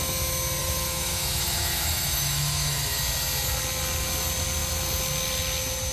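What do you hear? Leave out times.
Tarot 450 V2 flybarless electric RC helicopter in flight, its brushless motor and spinning rotor blades making a steady whine with a low rumble beneath.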